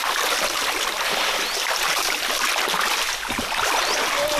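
Water splashing irregularly as people wade through a shallow, rocky stream, over the steady rush of the flowing water.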